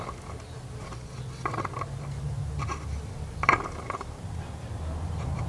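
A few light clicks and knocks as a small jig lure with a lead head is handled, set down on a wooden tabletop and picked up again, the loudest knock about three and a half seconds in, over a steady low rumble.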